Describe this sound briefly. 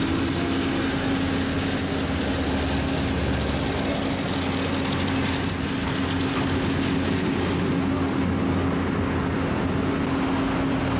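Daewoo crawler excavator working under load.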